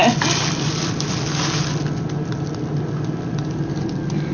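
A serving spoon scooping saucy barbecued pork and potatoes out of a plastic slow-cooker liner, with crinkling plastic and wet food noise for about the first two seconds. A low steady hum runs underneath.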